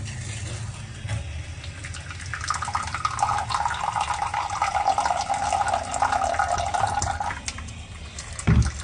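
Liquid splashing in a thin stream from a rear differential's drain hole into a catch container, heaviest from about 2.5 to 7.5 seconds in: the diff being drained and flushed with degreaser. A single sharp thump about 8.5 seconds in.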